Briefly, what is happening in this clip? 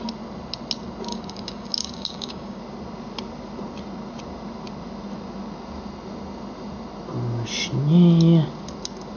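A small hard fragment of fused nutmeg-and-glass stone scraping and clicking against a thin glass slide in a scratch-hardness test, a scatter of short sharp ticks and scrapes; it barely scratches the glass.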